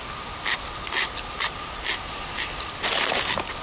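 A handful of short mouth clicks and smacks from picking at the teeth with a finger. About three seconds in, snack packaging begins to crinkle.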